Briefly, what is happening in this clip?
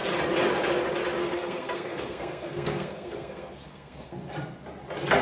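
Aluminium drink cans on the axle of a can-ramp mouse trap turning and rattling.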